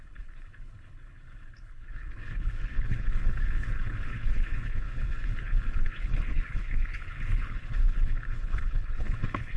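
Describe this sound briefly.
Wind buffeting the microphone of a camera on a moving mountain bike, with the tyres on a dirt singletrack.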